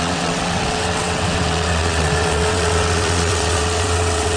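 Whiteman ride-on power trowel's engine running steadily as its blades spin on wet concrete, a constant machine drone with a steady hum.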